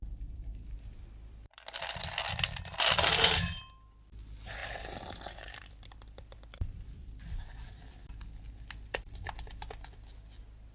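Kitchen handling noises. About one and a half seconds in comes a loud rustling, clinking burst lasting about two seconds, the loudest sound. Later a silicone spatula stirs and scrapes inside a glass jug, giving light scattered clicks and scrapes.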